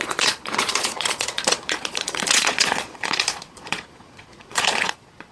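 A plastic gummy-candy bag being handled and crinkled, with a quick run of irregular crackles and one sharper crackle about half a second in, then a last short burst of crinkling near the end.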